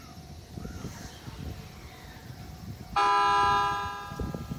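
A single loud, ringing signal tone starts suddenly about three seconds in and dies away over about a second, over a low rumble that grows near the end as the electric train gets ready to pull out.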